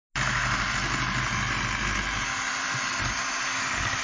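Electric hand mixer running steadily, its beaters whipping warm jelly in a bowl. It comes in after a split-second dropout at the start.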